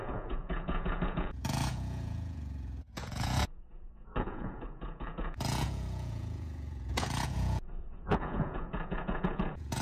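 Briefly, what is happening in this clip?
1985 Royal Enfield Bullet's single-cylinder engine blipped hard again and again.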